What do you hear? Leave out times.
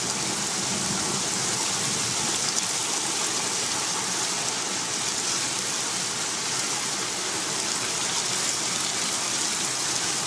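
Heavy thunderstorm downpour.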